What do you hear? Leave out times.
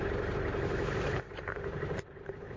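4x4 truck's engine and drivetrain heard from inside the cab while driving slowly along a muddy trail.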